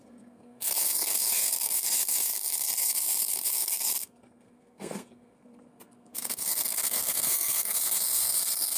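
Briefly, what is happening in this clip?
Angle grinder cutting a square steel tube in two runs.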